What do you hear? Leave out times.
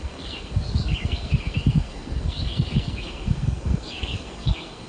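Several birds singing from the wooded shore.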